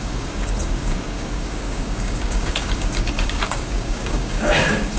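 Computer keyboard typing: scattered keystrokes, most of them in a short cluster a little past the middle.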